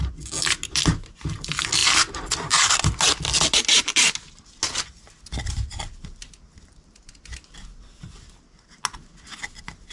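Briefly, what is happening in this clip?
Protective film being peeled off a clear laser-cut acrylic panel: two long spells of tearing and crackling with a quieter stretch between them.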